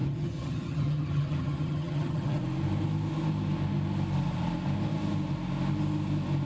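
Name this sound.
car engine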